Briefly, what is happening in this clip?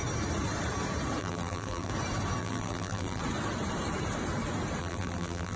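Flooring UV coating line running: a steady, unbroken machine noise with a low hum underneath, from the conveyors, curing unit and sander working together.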